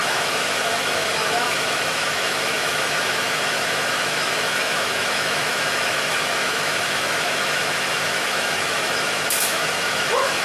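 Steady rush of cold air blowing from a skin-cooling unit's hose onto the skin during laser tattoo removal, over a low machine hum. One short high click about nine and a half seconds in.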